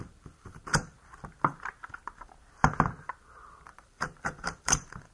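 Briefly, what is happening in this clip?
Scissors snipping and plastic wrap crinkling as a sealed trading-card box is cut open: an irregular run of short clicks and crackles, with a few louder snaps.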